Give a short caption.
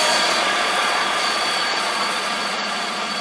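Metal lathe machining a steel shaft: a steady cutting noise with a thin high whine and a low hum.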